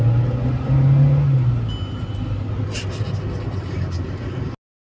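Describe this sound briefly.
2017 VW Polo GT TSI's petrol engine running at idle, heard from inside the cabin.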